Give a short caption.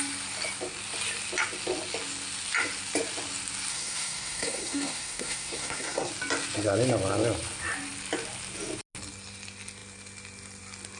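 Drumstick (sajana) stalks sizzling as they fry in oil in a granite-coated wok, while a spatula stirs them, with many sharp clicks and scrapes against the pan.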